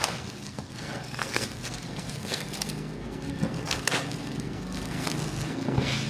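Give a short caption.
Plastic shrink wrap crinkling and crackling as it is torn and pulled off a cardboard box by hand, in irregular sharp crackles and rustles.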